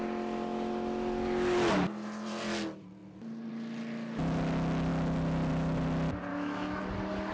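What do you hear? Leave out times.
1953 Gordini Type 24S racing car's straight-eight engine driven hard: the note climbs again and again through the revs and drops sharply at each gear change.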